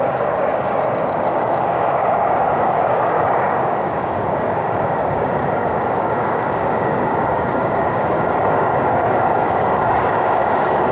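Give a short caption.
Distant approach of a double-stacked intermodal freight train hauled by two NR class diesel-electric locomotives: a steady rumble of engines and wheels that slowly grows louder.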